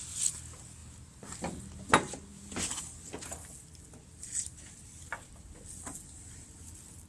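Scattered light clicks and knocks, with one louder knock about two seconds in, from a fishing magnet loaded with nails being handled.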